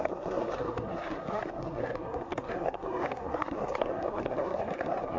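Skateboard rolling along a concrete sidewalk: a steady rolling rumble of the wheels on the pavement, broken by frequent small clicks, a few every second.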